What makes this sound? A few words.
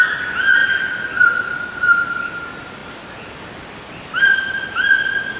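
whistling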